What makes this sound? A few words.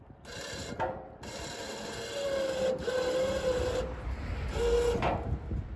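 shopping cart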